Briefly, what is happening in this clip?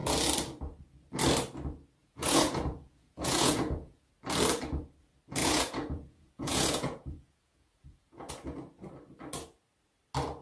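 Ratcheting screwdriver driving the screws of a plastic brushcutter throttle handle housing.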